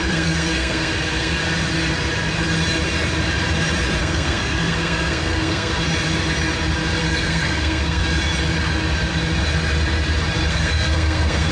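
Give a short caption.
Oil train tank cars rolling past on steel rails, a steady rumble of wheels on track with thin steady squealing tones from the wheels.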